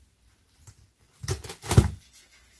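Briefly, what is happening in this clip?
Hands handling and opening a cardboard earbuds box.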